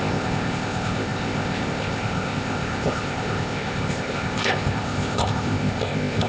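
Steady hum of a kitchen appliance, such as a range-hood fan, with a few light clicks and clinks of utensils from about four and a half seconds in.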